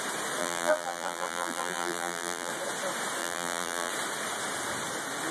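Heavy rain and hail falling hard outside and on the porch roof: a dense, steady roar, with a sharp knock about a second in.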